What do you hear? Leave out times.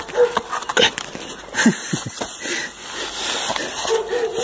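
Irregular knocks, scrapes and rustling of gloved hands working at a car's plastic engine undertray.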